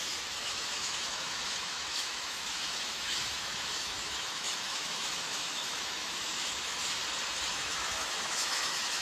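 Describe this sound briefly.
A train running on the station tracks: a steady, even rumble with no break.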